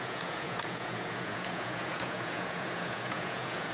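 Pages of a hardcover book being handled and turned: a few faint clicks and a soft paper rustle about three seconds in, over a steady background hiss.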